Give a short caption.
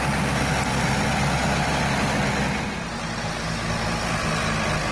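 Tractor diesel engine running steadily under load while pulling a potato harvester through the field, along with the harvester's machinery noise.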